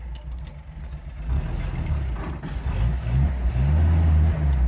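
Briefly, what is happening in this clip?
Old Toyota 40 Series Landcruiser's petrol straight-six running unevenly as it is driven a short way.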